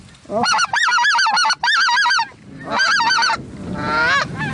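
Canada goose honking: three quick runs of short honks, several a second, then a couple of longer rising calls near the end.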